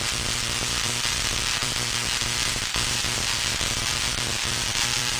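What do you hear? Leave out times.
Kinraide-type pancake Tesla coil running.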